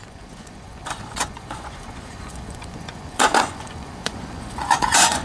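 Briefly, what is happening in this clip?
Small metal objects being handled: a series of short metallic clinks and rattles.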